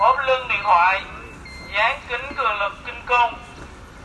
Speech > Solo speech
Phụ Kiện Điện Thoại, Ốp Lưng Điện Thoại, Dán Kính Cường Lực King Công
Man sell stuff for smart phone. Record use iPhone 7 Plus 2025.02.26 17:06
business, sell, smart-phone